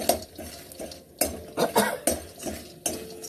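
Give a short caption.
Metal spatula scraping and tapping against a non-stick kadhai in quick, irregular strokes as garlic, dried red chillies and urad dal badis are stirred in a little oil.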